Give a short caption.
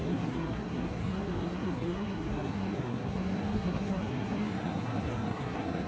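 Steady drone of running factory machinery in a steel coil processing line, with a constant low hum throughout.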